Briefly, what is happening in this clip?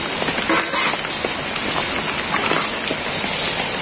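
Steady rain falling, an even hiss of drops on leaves and the ground.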